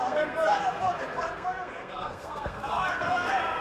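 Overlapping shouting voices from the arena crowd and the fighters' corners, with occasional dull thuds.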